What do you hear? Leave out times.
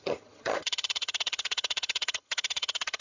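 Shoemaker's hammer tapping a Vibram rubber top lift onto a leather heel stack.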